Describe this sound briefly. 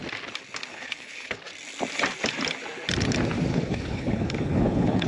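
Mountain bike being ridden on a dirt trail.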